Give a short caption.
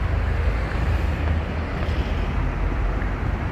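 Steady rumble of road traffic, with wind buffeting the microphone.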